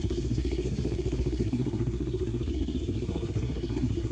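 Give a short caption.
A quad bike's engine idling steadily.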